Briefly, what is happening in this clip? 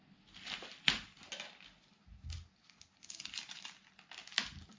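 Brown packing tape pulled off its roll and torn, and a flattened cardboard box being handled, smoothed and taped down on a table.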